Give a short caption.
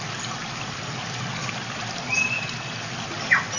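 Water splashing and trickling as a fish is released over the side of a boat.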